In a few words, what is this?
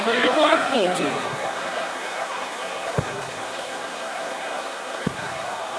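dart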